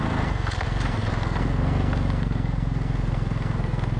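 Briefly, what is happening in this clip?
Small motorcycle engine running steadily while riding along a bumpy dirt trail, with wind noise and occasional knocks.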